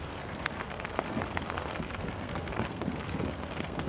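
Steady hiss of light rain with a low rumble underneath and scattered faint ticks.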